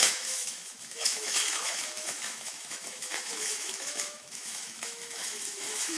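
Paper rustling and crinkling as a wrapped present is opened by hand, with scattered small clicks. A few faint, short, thin steady tones come and go, the longest near the start and near the end.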